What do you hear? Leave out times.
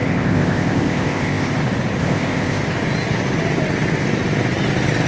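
A steady low background rumble with a faint hum.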